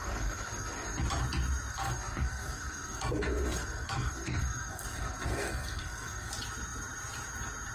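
Wooden spoon stirring a sticky mass in a stainless steel saucepan, with a few soft, irregular knocks and scrapes against the pan. A faint steady hum lies beneath.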